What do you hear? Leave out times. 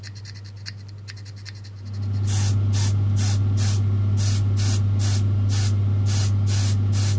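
Spray-painting a small plastic model part.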